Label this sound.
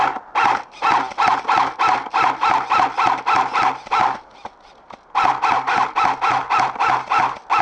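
airsoft gun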